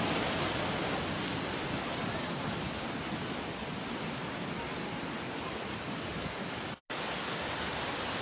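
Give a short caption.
Ocean surf breaking against a rock platform, a steady wash of waves mixed with wind on the microphone.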